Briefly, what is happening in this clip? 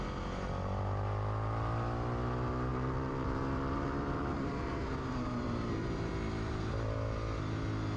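Honda XR250 Tornado's single-cylinder four-stroke engine at full track pace: its pitch climbs through each gear and drops sharply at the shifts and on braking into corners, over and over.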